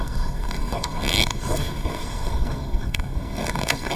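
Close handling noises from a baitcasting reel and rod. A sharp click comes about a second in, then a short scratchy rustle, and a louder sharp click near the end.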